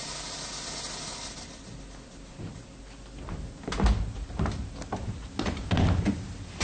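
Stage fog machine hissing, cutting off about a second in. Then a run of dull thumps and knocks, the loudest two about two seconds apart.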